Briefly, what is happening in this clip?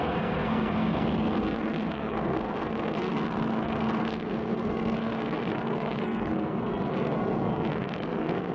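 Avro Vulcan bomber's four Rolls-Royce Olympus jet engines running loudly as it flies past and away.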